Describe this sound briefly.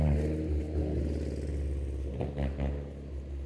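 Fiat 500 Turbo's 1.4-litre turbocharged four-cylinder through an aftermarket Madness exhaust and BMC intake.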